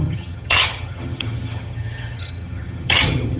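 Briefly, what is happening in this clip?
Press photographers' camera shutters clicking.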